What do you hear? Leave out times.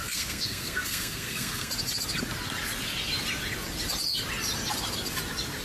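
Many short, high chirping calls, scattered irregularly over a steady low background noise, with occasional sharp clicks.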